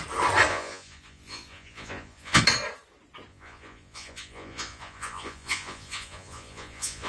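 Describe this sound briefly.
Metal chopsticks and spoons clicking and scraping against bowls and a metal serving tray, with chewing and slurping of two people eating.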